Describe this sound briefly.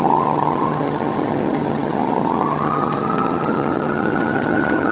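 Fire engine siren in a slow wail.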